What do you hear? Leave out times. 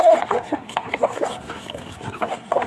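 Hand scraping and rubbing on a part: a dense, irregular run of small scrapes and clicks, with no motor running.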